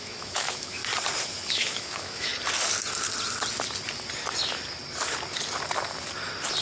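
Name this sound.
footsteps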